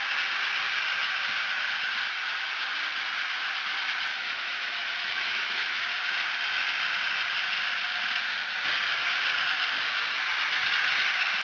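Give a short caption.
Battery-powered Plarail toy shinkansen running on plastic track: the small geared motor and wheels give a steady, high whirring rattle. The sound changes abruptly several times, as the shots change.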